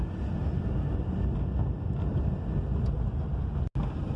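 Car engine and road noise heard from inside the cabin while driving, a steady low rumble. A split-second dropout to silence comes near the end.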